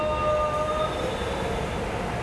Fulong Station, Gongliao Dist., New Taipei City - At railway platforms
At railway platforms, The train arrived at the station
Zoom H4n+ Rode NT4